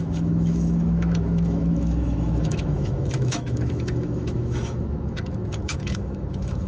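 Irregular metallic clicks and clinks of a ratchet and socket extension being handled and fitted onto a wheel-hub bolt, over a steady low motor hum that drops slightly in pitch partway through. The sharpest click comes about three and a half seconds in.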